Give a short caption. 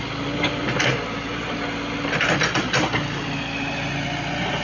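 Komatsu PC50UU mini excavator's diesel engine running steadily as it digs, with scattered knocks and clanks from the bucket and arm.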